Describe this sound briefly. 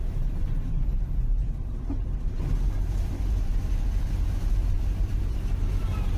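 Bus engine and road noise heard from inside the driver's cabin as a steady low drone, with two short horn toots.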